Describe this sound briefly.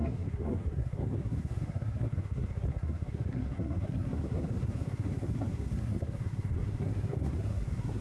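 Motorcycle riding over a rough dirt track: engine running under a heavy low wind rumble on the microphone, with frequent knocks and rattles from the bumps.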